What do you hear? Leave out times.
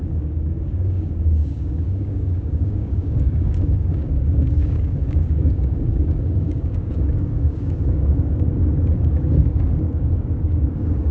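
Car pulling away from a standstill and gathering speed.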